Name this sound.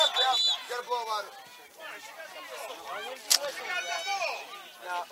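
voices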